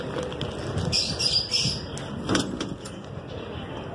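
A diamond dove flapping its wings against the mesh of a net bag, in a few short bursts, the longest about a second in.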